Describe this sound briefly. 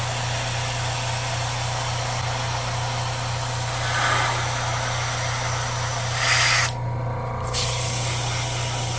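Airbrush spraying paint.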